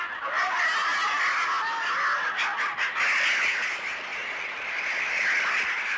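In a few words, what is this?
audience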